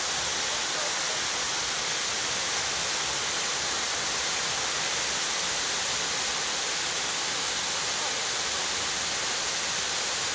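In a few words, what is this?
waterfall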